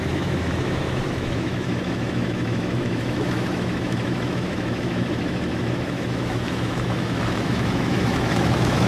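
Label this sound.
waves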